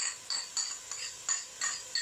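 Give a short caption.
A spoon scraping and tapping against a plate, knocking the last bits of chopped onion into a pot.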